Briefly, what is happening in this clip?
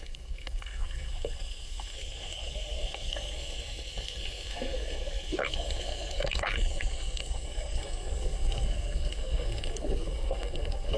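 Muffled underwater water sound picked up by a submerged camera.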